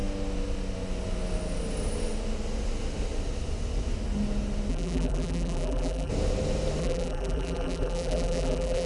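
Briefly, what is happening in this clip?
Race car engine heard from inside the stripped cabin, its pitch climbing repeatedly under acceleration and dropping back, over a steady low rumble of road and wind noise.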